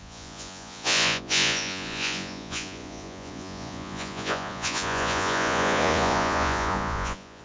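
BMX bike riding on the pavement and onto a metal flat bar: two sharp knocks, some clatter, then a long loud scraping rush with a low rumble that cuts off suddenly near the end.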